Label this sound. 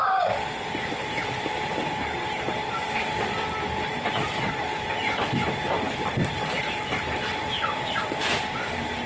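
sheep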